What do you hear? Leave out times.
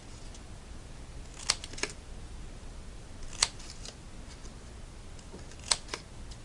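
Multi-blade fringe scissors snipping through a strip of lightweight printed cardstock to cut fringe.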